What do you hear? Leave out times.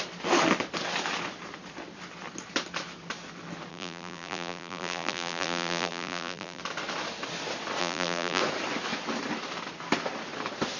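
Shiny padded nylon of a John Deere snowmobile suit rustling and swishing as the jacket is taken off: irregular crinkling of the fabric, with a few sharp clicks.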